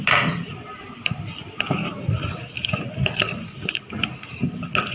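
Spoon stirring custard powder and water in a bowl, clinking and scraping against the sides in irregular ticks, with louder clinks just after the start and near the end.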